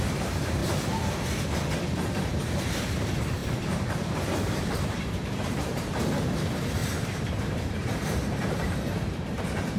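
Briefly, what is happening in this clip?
Freight train cars rolling past at close range: a steady rumble of steel wheels on rail, with clicks as the wheels cross the rail joints.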